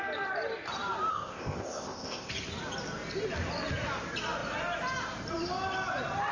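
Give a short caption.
Live basketball game sound in a gym: a ball dribbling on the hardwood court, with players' and onlookers' voices echoing in the large hall.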